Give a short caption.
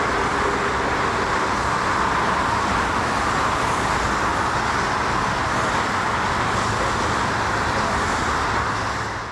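Steady jet engine noise of a Boeing 747 on final approach and landing, mixed with motorway traffic noise, with a faint whine gliding slowly down in pitch.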